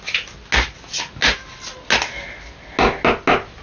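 A deck of oracle cards being shuffled and squared by hand: faint, short swishes and taps of the cards, several of them, coming closer together near the end.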